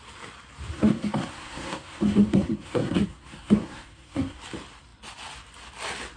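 Thin plastic bag being crinkled and pulled open by hand: irregular rustling and crackling with short snaps.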